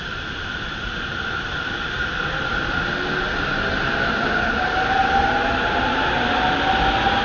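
Chuo-Sobu Line local electric train pulling out past the platform. Its motor whine rises slowly in pitch as it gathers speed, and the wheel-and-rail noise grows steadily louder.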